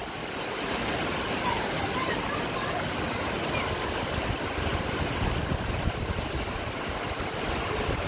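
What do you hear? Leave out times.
Torrential rain and strong wind in a tropical storm: a steady, dense hiss of pouring rain, with gusts of wind rumbling on the microphone that swell and fade.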